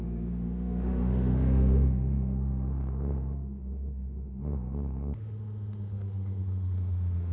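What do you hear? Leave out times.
Classic cars driving past one after another, their engines running at steady revs.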